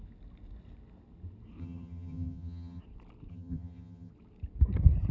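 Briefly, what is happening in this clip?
Sea water sloshing and lapping against a camera held at the waterline.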